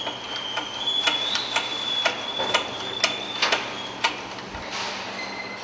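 Hand-cranked wire-rope winch clicking about twice a second as its crank is turned, its ratchet pawl stepping over the gear while the drum winds in the cable to hoist a load. The clicking stops about four and a half seconds in. A steady high whine runs underneath.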